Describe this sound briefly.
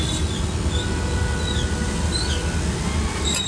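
Metal tongs and spatula clicking and scraping on a flat steel griddle.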